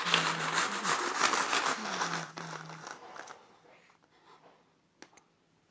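Numbered plastic bingo chips being mixed, a dense rattling of many small pieces for about three seconds, then a few single light clicks.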